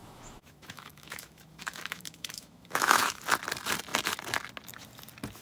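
Irregular crinkling and crackling handling noise, a run of small sharp clicks that is busiest a little past the middle.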